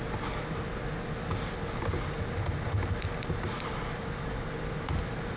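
A few computer keyboard and mouse clicks over a steady background hum and hiss. The clicks fall in a small cluster in the middle, and one sharper click comes about five seconds in.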